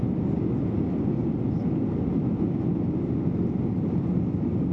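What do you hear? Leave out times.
Steady in-cabin noise of an Airbus A319-111 airliner on approach: air rushing past the fuselage mixed with its CFM56-5B5 turbofan engines running, under a steady low hum.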